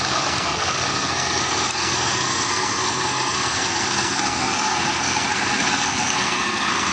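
Combine harvester's diesel engine running steadily with an even, unbroken drone.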